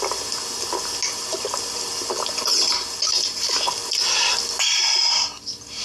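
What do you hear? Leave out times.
Bottled water running and splashing.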